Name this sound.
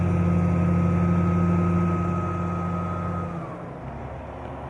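crane engine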